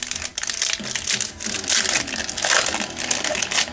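Foil wrapper of a Panini Select basketball card pack crinkling as it is torn open and the cards are pulled out: a run of irregular rustling crackles, loudest about two to three seconds in.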